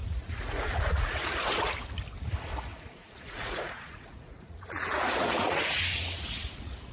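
Small waves washing in on a pebbly beach: two swells of surf, the louder one about five and a half seconds in, with a low wind rumble on the microphone.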